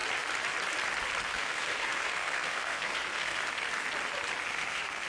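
Live studio audience applauding steadily, easing off slightly near the end.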